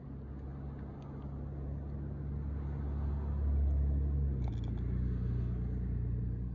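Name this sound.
car engine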